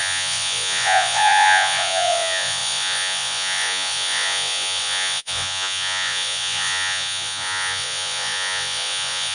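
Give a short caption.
Garden ambience.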